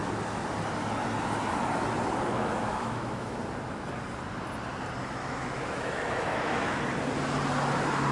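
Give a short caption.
Road traffic.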